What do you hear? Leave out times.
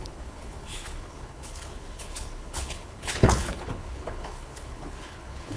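Dull knocks from the front-left wheel and suspension of a Peugeot Bipper.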